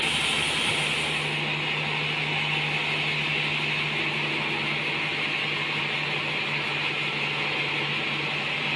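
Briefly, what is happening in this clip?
Band sawmill running steadily as it saws a large trembesi (rain tree) log, the motor and blade making a loud, even mechanical hiss.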